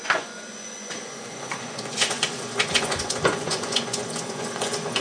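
Water running through newly plumbed pipes and a mixing valve: a steady hiss that grows louder about two seconds in, with scattered clicks and knocks.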